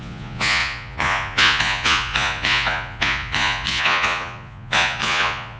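Hockey stick blade knocking against a hockey handling ball and scraping on a concrete floor during quick stickhandling. The sharp taps come about three a second, with a short pause shortly after the middle.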